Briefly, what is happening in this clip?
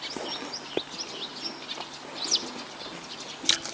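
Close-miked eating sounds: a person chewing and biting food, with irregular wet clicks and snaps.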